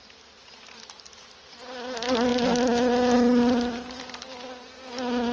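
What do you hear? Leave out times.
Honeybee flying close to the microphone.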